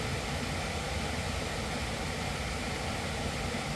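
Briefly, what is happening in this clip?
Waterfall cascading over rocks: a steady, unbroken rush of falling white water.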